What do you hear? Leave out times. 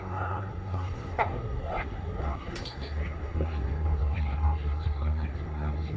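Month-old aseel chicks peeping.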